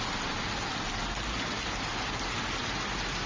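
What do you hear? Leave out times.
Heavy rain pouring down onto a flooded street and parked cars: a steady, dense hiss.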